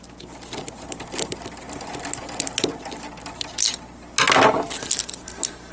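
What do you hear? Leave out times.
Scattered clicks, taps and light clatter of tools and small parts being handled on a desk.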